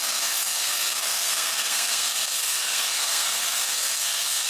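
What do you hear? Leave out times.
Steam locomotive 3642, a NSW 36 class 4-6-0, standing and blowing off steam in a loud, steady hiss, heard from right beside it in the steam cloud.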